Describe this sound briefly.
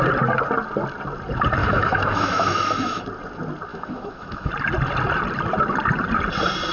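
Scuba regulator breathing heard underwater.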